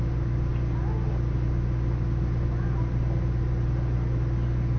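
Steady low hum of room noise, with faint murmuring voices now and then.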